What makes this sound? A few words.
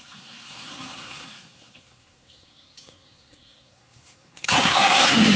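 pouring water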